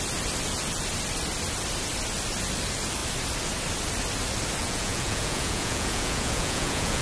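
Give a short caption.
Pink noise test signal at −6 dB from a Burosch AVEC reference test pattern: a steady, even hiss across all pitches. It is played speaker by speaker as a 5.1 surround channel check.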